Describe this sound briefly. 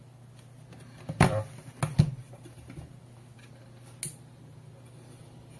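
Aluminium tablet holder being handled: a few sharp knocks and clicks as its jointed arm and clamp are moved.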